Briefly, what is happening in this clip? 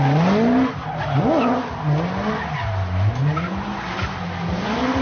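Chevrolet Corvette C6's V8 revving up and down over and over while drifting, with tyres squealing and skidding on the asphalt.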